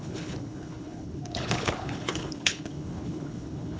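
Low steady room hum with a few short, soft clicks between one and three seconds in.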